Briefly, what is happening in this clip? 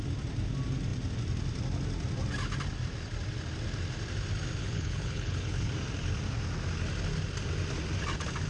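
BMW S1000RR inline-four and other sport motorcycles idling while waiting at the pit lane exit, a steady low rumble heard from a camera on the bike.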